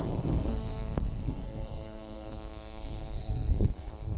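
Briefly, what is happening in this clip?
RC model airplane's 26cc engine, converted to run on nitro fuel, running steadily in flight.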